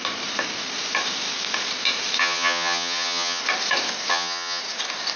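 Chopped pieces frying in hot oil in a nonstick pan, with a steady sizzle. Frequent short pops and taps come through it as a utensil stirs the pan.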